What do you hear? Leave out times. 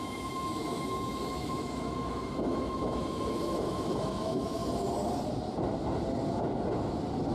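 Keihan 3000-series electric train pulling out of the platform, its traction motors whining and slowly rising in pitch as it gathers speed.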